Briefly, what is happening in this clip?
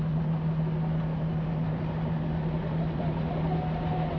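Engine idling with a steady low drone.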